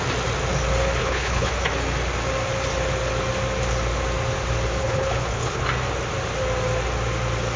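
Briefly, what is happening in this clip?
Caterpillar 312C excavator's diesel engine running steadily under working load, a low drone with a steady whine above it, while the machine swings and dumps soil into a dump truck.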